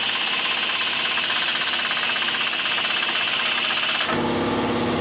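Impact wrench hammering on a ball joint press screw, forcing a seized ball joint out of a heavy-duty control arm. The fast hammering rattle stops about four seconds in, leaving a lower steady hum.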